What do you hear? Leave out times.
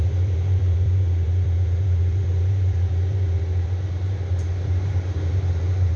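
Diesel train engine running steadily at a station, giving a loud, even low hum with a fainter higher tone above it.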